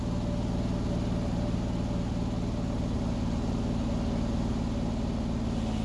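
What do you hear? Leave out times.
Circular sawmill's engine running steadily.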